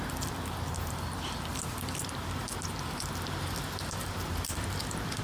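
Kitten chewing raw meat off the floor: a scatter of small, irregular wet clicks and smacks, over a steady low hum.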